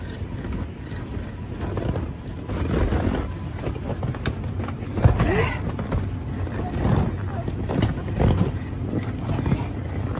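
A background din of scattered voices and shouts over a steady low rumble, with one rising shout about five and a half seconds in.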